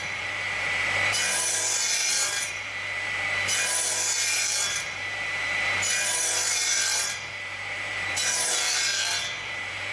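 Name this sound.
power saw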